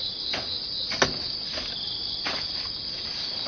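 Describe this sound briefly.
Steady high-pitched chirring of insects.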